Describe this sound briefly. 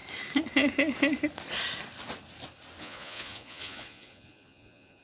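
Collapsible fabric cat tunnel rustling and crinkling as a cat moves inside it and a hand pats and handles it, in irregular scratchy patches.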